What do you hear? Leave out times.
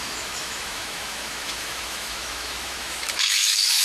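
Angle grinder with a cutting disc slicing through a hollow clay brick.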